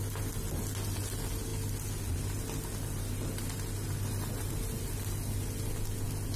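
Sabudana batter sizzling quietly in a ghee-greased appe pan over a low gas flame, with scattered small pops and crackles.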